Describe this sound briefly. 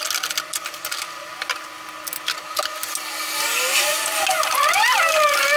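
Plastic cups and sponge plugs being handled on plastic planter trays: scattered light clicks and knocks.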